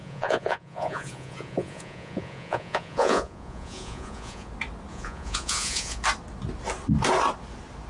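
Plastic food containers and molded paper-pulp takeaway boxes being handled on a wooden table: a string of light clicks and knocks as boxes are set down, tapped and opened, with a sliding rustle about two-thirds of the way through.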